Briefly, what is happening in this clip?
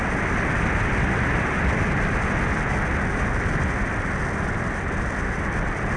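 Steady rush of wind and motor noise on the onboard camera of an FMS 1280 radio-controlled trainer plane in flight, in blustery wind.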